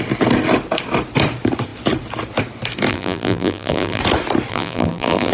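Packing tape on a cardboard box being scraped, punctured and slit with a hex tool: irregular scratching and clicking, with a louder stretch of tearing near the end.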